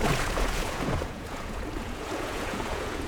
白沙港, Beigan Township - In the dock
In the dock, Windy, Tide
Zoom H6 XY